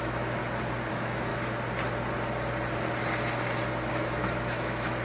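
Steady fan and electrical hum from a running kitchen appliance, with a few faint light clicks of handling about halfway through.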